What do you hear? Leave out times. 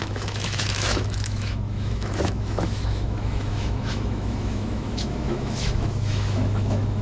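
Plastic sports-drink bottles knocking and clacking as they are handled and set onto metal store shelves, many short knocks at uneven intervals over a steady low hum.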